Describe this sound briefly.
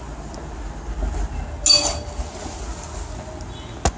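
Clothes hangers clinking against a metal clothes rail as the dresses are moved: four sharp, irregular clinks.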